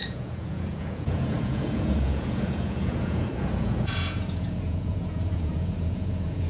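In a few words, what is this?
hammer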